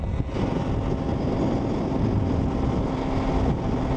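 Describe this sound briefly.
Two-stroke Simson moped running at cruising speed, heard from on the moped itself, with heavy wind rush on the microphone.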